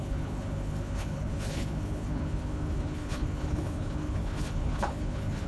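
Room tone: a steady low mechanical hum with faint steady tones, broken by a few short soft hisses and a small click about four and a half seconds in.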